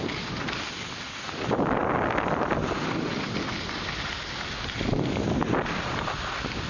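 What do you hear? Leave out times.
Wind rushing over the camera microphone while skis slide and scrape on packed snow during a downhill run.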